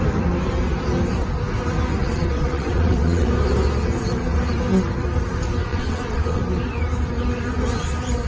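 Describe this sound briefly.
Honeybees buzzing at a hive entrance: a steady, layered hum of many bees flying in and out.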